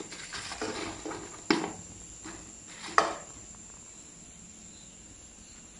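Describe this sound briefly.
Soft clatter and rustling as fried eggplant pieces are tipped from a wire spider strainer onto paper in a metal bowl.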